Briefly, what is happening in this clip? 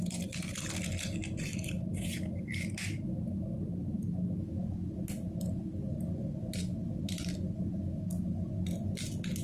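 Small clicks and rustles of handling, a matchstick and crumpled paper moved by hand, over a steady low hum.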